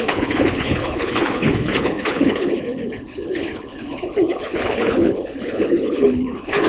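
A loftful of Banarsi Lalband Ghaghray fighter pigeons cooing, many calls overlapping continuously.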